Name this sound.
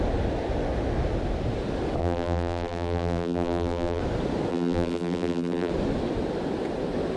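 rushing water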